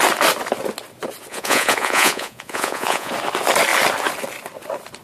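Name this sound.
bubble wrap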